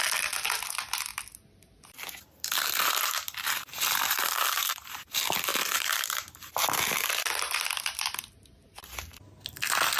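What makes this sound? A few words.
paper cup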